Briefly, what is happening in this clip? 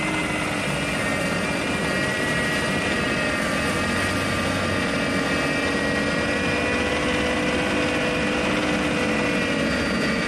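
A 3D-printed remote-control miniature snow blower running through snow, its motors giving a steady whine made of several tones whose pitch shifts a little now and then. It grows steadily louder as the machine comes closer.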